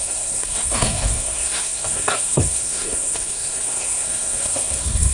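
Insects buzzing steadily, with a few light knocks and rustles from handling the bear and tarp on the pickup's metal tailgate.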